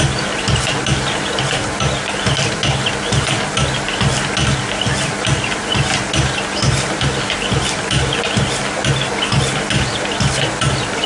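A Wicked Edge guided sharpener's pair of 0.125-micron finishing paddles stroked alternately along both sides of a clamped Benchmade Nakamura 484 blade in M390 steel, making a steady rhythm of light clicks with soft taps, about two or three strokes a second.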